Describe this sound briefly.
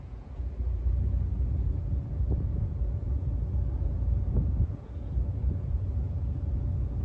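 Drift ice cracking and knocking against the hull of the Garinko-go III icebreaking boat as it pushes through the pack. A few separate cracks and thuds stand over a steady low rumble, with wind on the microphone.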